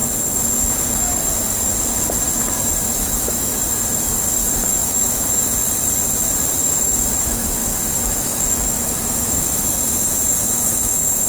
Recorded on Zoom H4n + Rode NTG 1, 15.10. 2015 around 10pm.